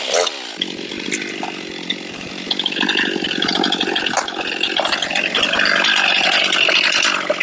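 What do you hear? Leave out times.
Stihl chainsaw cutting into a red oak log at full throttle.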